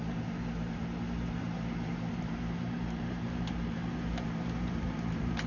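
Package heat pump's compressor and fan running with a steady hum. A few faint clicks near the end as a screwdriver works at the breakers.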